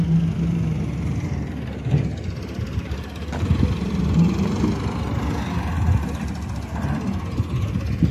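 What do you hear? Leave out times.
An engine running outdoors, a steady low hum under a bed of open-air site noise, which shifts in level and character several times.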